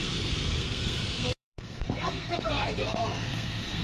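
Steady drone of a distant helicopter's engines and rotor, which cuts off abruptly about one and a half seconds in. After a short gap, people's voices come in over a continuing steady background drone.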